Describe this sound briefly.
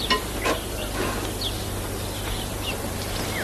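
Steady hiss and low hum with scattered faint clicks and a few short, high chirps.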